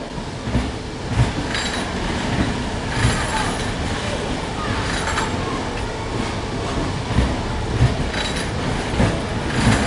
Having accompanied a friend to the train, I did a short recording with a Zoom H2n in surround mode as lots was happening: a large group of people with kids were waiting for a different train, a local one going to villages around the city. Kids were shouting and throwing firecrackers at each other. Once their train arrives, they climb in and the soundscape gives in to the more mechanical noises of the trains and signals (departing carriages, a locomotive passing by etc.)